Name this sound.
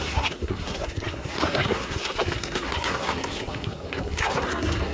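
water splashing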